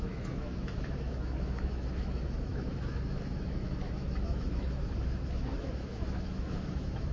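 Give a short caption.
Outdoor ambience of a steady low engine hum, with faint voices of people walking past and a few light ticks.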